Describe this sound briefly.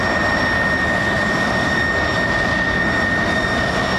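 Canadair T-33 jet trainer's Rolls-Royce Nene turbojet running steadily: a continuous rush with a high whine on top that sinks slightly in pitch.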